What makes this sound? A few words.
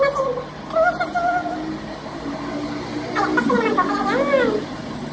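cat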